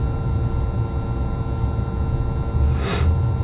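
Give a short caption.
Mercedes-Benz Actros truck's diesel engine idling, heard inside the cab: a steady low rumble under a steady hum.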